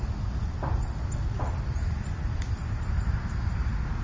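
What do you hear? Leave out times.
Outdoor ambience.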